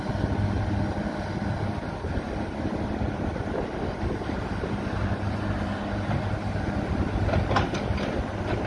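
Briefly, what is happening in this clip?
Kobelco SK210LC hydraulic excavator's diesel engine running steadily as the boom, stick and bucket are worked, with about half a dozen sharp metallic clanks and a couple of short whines from the hydraulics.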